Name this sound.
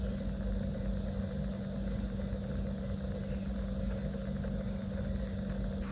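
machine hum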